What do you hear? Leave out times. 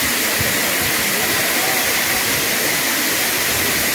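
Waterfall: a steady rush of water falling over rock into a pool.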